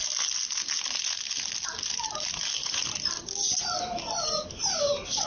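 Trading cards and foil booster-pack wrappers rustling and crinkling as they are handled. From about one and a half seconds in there are several faint, short falling whines.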